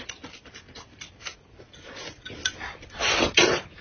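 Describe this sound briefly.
Close-up eating sounds: slurping and chewing of kiwi fruit and a spooned drink.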